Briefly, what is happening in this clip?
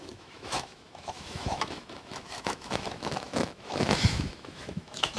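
Plastic toy playset parts being handled and pressed together: scattered clicks and taps.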